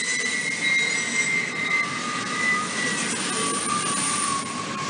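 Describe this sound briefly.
Double-stack intermodal train's well cars rolling past, a steady rumble of steel wheels on rail.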